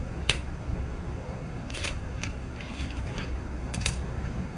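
A few sharp plastic clicks and taps as small O gauge model-wagon parts, the door sides and stanchions, are handled and set down on a cutting mat. The clicks come about half a second, two seconds and four seconds in, over a faint low hum.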